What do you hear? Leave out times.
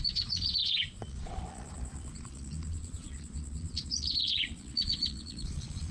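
A bird calling over and over.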